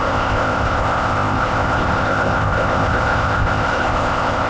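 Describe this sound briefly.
Mercedes-Benz GenH2 hydrogen fuel-cell truck driving, a steady hum and rush of drivetrain and road noise with no change in pitch.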